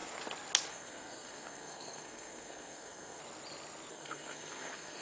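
Steady high hiss of insects, with a single sharp click about half a second in and a few faint short high chirps.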